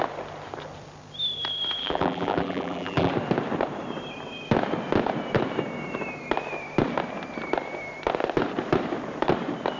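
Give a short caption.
Mascletà.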